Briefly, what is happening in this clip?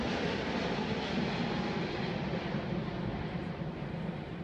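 Twin Rolls-Royce Trent XWB turbofans of an Airbus A350 at climb thrust as the airliner pulls up steeply just after takeoff.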